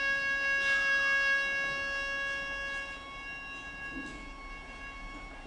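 The closing note of a traditional Japanese string accompaniment, held as one steady pitch and slowly fading away until it dies out about two-thirds of the way through.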